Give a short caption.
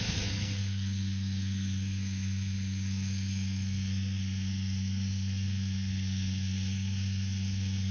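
Big Bud four-wheel-drive tractor's large diesel engine running steadily under load while pulling a wide moldboard plow: a deep, even drone that holds at one pitch.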